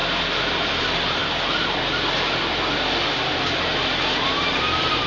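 A steady hiss, with a faint siren wailing slowly up and down behind it.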